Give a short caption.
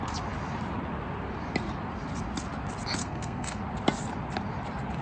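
Tennis rally on a hard court.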